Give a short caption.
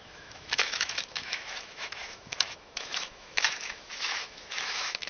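A gloved hand pressing and rubbing wet clay mud into a dry straw-clay wall, giving irregular crackles and rustles of straw and mud at an uneven pace.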